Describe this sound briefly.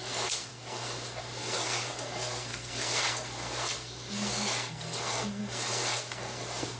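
Hair being cut with scissors and combed: a run of short, crisp snips and strokes at an uneven pace.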